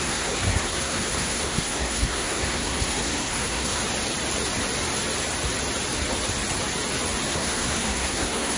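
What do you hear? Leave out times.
Heavy thunderstorm rain pouring steadily onto garden foliage and ground, a dense, even hiss with a few brief louder ticks.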